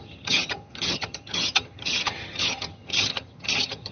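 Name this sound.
ratchet wrench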